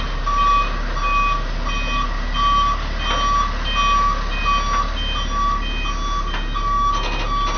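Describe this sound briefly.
A heavy-haul truck's reversing alarm beeping steadily at one high pitch, over the low rumble of the FAW JH6 tractor's diesel engine as it moves the loaded lowboy slowly.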